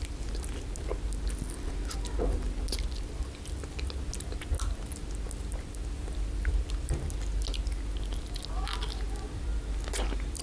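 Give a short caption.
Close-miked mouth eating sounds: steady chewing with many sharp, crunchy bites.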